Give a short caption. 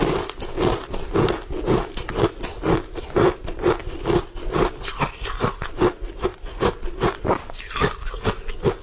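Close-miked crunching as a person bites and chews a block of purple-coloured frozen sweet ice: a dense, steady run of crisp crunches without pause.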